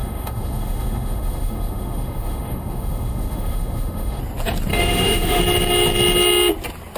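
Steady road and engine rumble of a car driving in traffic, then a car horn blown in one steady blast of about two seconds, starting about five seconds in.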